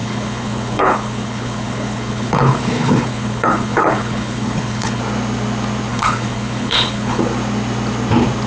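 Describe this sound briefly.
Plastic measuring cup, spoon and bottle being handled and set down on a wooden table: a series of separate knocks and taps.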